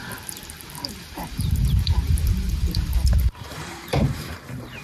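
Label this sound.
goat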